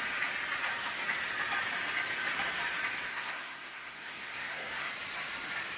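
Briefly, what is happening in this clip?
Märklin HO-scale model trains running on the layout's track: a steady rattle and hiss of small wheels and motors rolling over the rails.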